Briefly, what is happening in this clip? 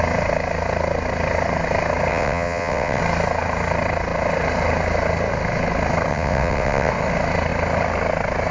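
Two turbine helicopters, a Eurocopter EC135 and a Bell 407, running on the ground: a loud, steady rotor and turbine sound that holds level throughout.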